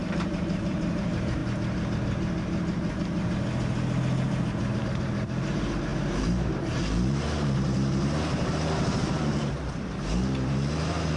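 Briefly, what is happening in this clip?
WWII-era US Army truck engine idling steadily.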